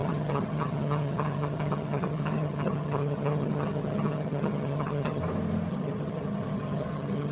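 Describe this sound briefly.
Diesel engines of a Hitachi hydraulic excavator and a dump truck running steadily as the excavator digs river gravel and swings its full bucket over the truck bed.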